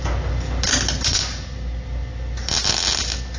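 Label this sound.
welder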